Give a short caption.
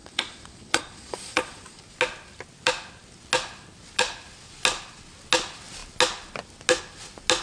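Axe striking a log in a steady rhythm.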